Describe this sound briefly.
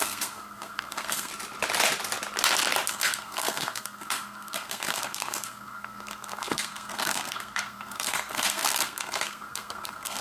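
Crinkling and crackling of a plastic cookie bag being handled and opened, its resealable flap peeled back from the tray inside.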